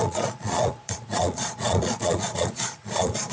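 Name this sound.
hand file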